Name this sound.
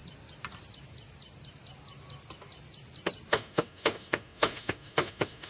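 insects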